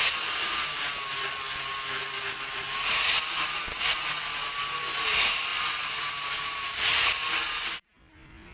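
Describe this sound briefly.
Hand-held electric angle grinder grinding the steel rim of a Honda Activa face drive, a harsh scraping hiss over the motor's whine, which dips in pitch and recovers as the disc is pressed into the metal.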